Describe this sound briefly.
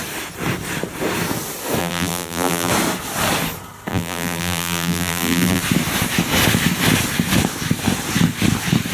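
Microfiber cloth rubbed back and forth over leather sofa upholstery in repeated strokes, buffing in body lotion used as a leather conditioner.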